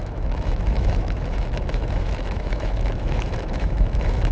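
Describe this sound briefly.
Wind in a snowstorm gusting through the forest and buffeting the microphone.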